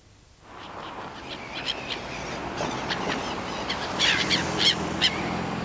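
Gulls calling in many short, sharp cries over a steady outdoor background that fades in about half a second in. The calls grow busier toward the end.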